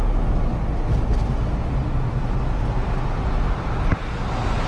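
Steady rush of wind and road noise in the open cockpit of a 2017 Mazda MX-5 roadster driving at a steady speed with the top down.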